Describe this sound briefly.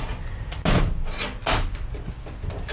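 Two sharp knocks and a softer thud from the rusty steel trailer frame as a partly cut crossmember is gripped and wiggled by hand.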